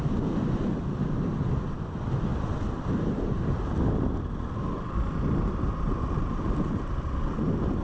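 Wind buffeting the microphone on a moving KTM Duke motorcycle, a heavy fluttering rumble with the bike's engine running underneath. A faint steady whine is heard through the middle.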